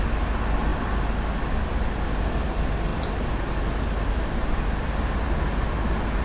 Viseu, fifth floor H06.30